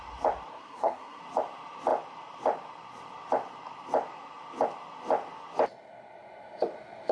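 Chef's knife slicing peeled mountain yam on a plastic cutting board: a short knock of the blade on the board with each cut, about two cuts a second, coming more sparsely near the end.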